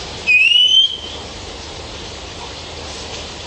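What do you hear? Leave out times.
Oriental magpie robin's common whistled call.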